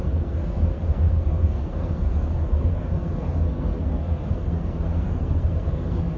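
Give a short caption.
Ride noise inside a moving CTA 1-50 series rapid transit car: a steady low rumble from the running gear on the track, with a faint steady whine over it.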